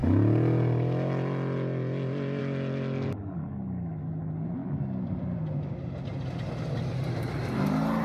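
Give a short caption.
Off-road race vehicles' engines revving hard as they pass one after another.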